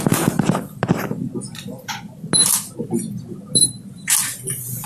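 Sharp clicks and knocks: a quick run of them in the first second, then scattered single clicks and short rustles.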